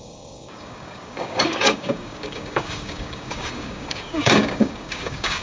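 Camp-trailer door being worked: two sharp clicks about one and a half seconds in, then one loud bang as it shuts about four seconds in, followed by lighter clicks and knocks.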